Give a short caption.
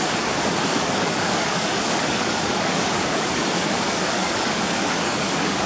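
Koshi River in high flood, at danger level, rushing past the barrage's concrete piers: a steady, even rush of turbulent water that does not change.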